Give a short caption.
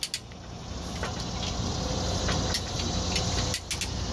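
Steel chain links clinking and knocking against the backhoe's metal cab frame as the chain is fed down around the transaxle: a series of irregular sharp clicks, some in quick clusters, over a steady low hum.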